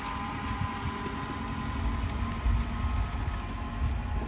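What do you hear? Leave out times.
Wind buffeting the phone's microphone: an uneven low rumble that rises and falls, with a faint steady hum above it.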